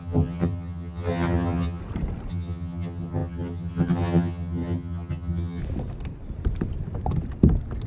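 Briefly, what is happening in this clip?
Handling noise as a spinnerbait is worked out of a chain pickerel and a mesh landing net on a kayak: scattered small clicks and knocks of the lure and gear.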